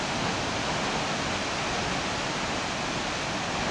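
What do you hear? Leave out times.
Steady, even rush of falling water from Akaka Falls, a tall waterfall.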